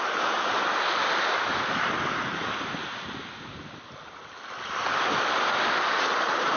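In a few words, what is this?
waves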